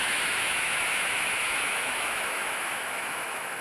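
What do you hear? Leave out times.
Model rocket motor's exhaust hiss at lift-off, fading steadily as the rocket climbs away.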